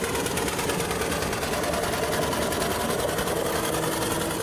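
Miniature steam traction engine running, its motion giving a rapid, even mechanical clatter.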